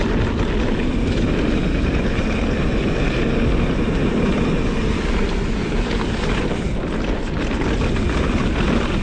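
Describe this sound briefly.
Mountain bike descending a dirt forest trail, heard from a handlebar-mounted camera: steady wind rush on the microphone mixed with the continuous rumble and rattle of the bike and tyres over the rough ground.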